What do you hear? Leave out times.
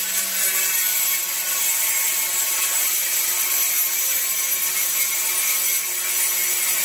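Angle grinder with a diamond blade, running in a 45-degree chamfering guide and grinding a bevel along a tile's edge.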